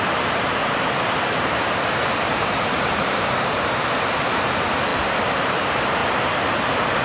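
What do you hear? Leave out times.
Rushing water of Awamata Falls, a broad cascade sliding over bedrock, and of the river rapids below it: a steady, even roar of falling and flowing water.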